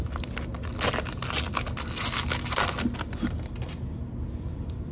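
Foil wrapper of a 2021 Prestige football card pack crinkling and tearing as it is ripped open by hand, in sharp crackling flurries over the first three seconds that then die down to faint rustles.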